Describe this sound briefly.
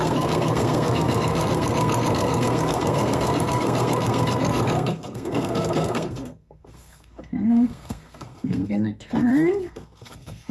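Computerised sewing machine stitching through paper in two runs.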